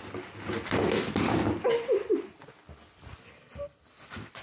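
Plastic treat packets and a cardboard gift box rustling and crinkling as a dog rummages through them, loudest about a second in. A short vocal sound comes about two seconds in.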